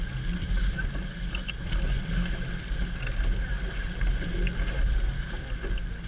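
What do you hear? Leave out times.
Steady rush of water in the wake of a sailboat under way, with wind buffeting the microphone.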